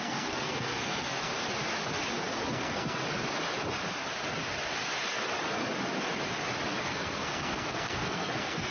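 Small surf breaking and washing up over sand at the shoreline, heard close: a continuous rushing, fizzing wash that swells and ebbs with each wave.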